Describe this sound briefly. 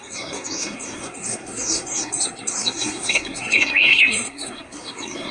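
Wild birds chirping steadily.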